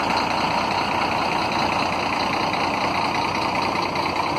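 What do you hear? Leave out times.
Diesel engines of coach buses idling, among them a Scania-chassis coach, a steady low running sound.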